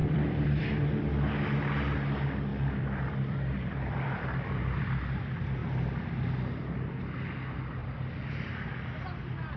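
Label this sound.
aircraft engine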